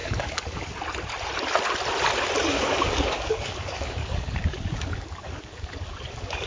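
Small waves lapping and splashing against the rocks of a jetty, a steady watery hiss that swells for a couple of seconds about two seconds in, with a low rumble of wind on the microphone.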